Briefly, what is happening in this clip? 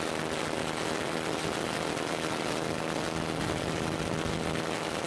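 Two impact wrenches hammering together, a continuous rattling impact noise as they drive long threaded rods into wood.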